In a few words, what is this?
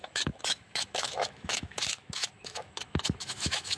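knife scraping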